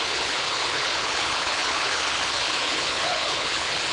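Steady outdoor city-street noise, an even hiss-like wash of distant traffic and general street sound with no distinct events.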